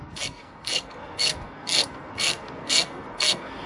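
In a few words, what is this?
ratchet wrench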